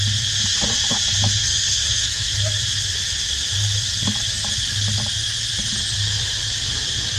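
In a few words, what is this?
insects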